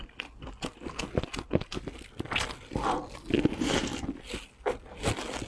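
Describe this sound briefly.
Crunching bites and chewing of crisp, chili-crusted fried flatbread: an irregular, unbroken run of crackling crunches.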